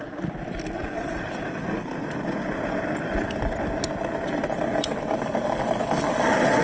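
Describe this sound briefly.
A 1/10-scale RC crawler with a brushed motor drives over dirt and rock. Its motor and gears run steadily, with a few sharp clicks from the tyres on stones.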